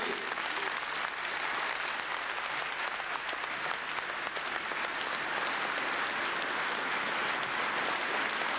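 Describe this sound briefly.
A large audience applauding in a reverberant theatre hall, many hands clapping at once.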